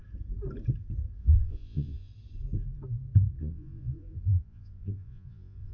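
Muffled underwater sound from a camera submerged in a pool with scuba divers: irregular low thumps and rumbling, with a brief hiss about two seconds in.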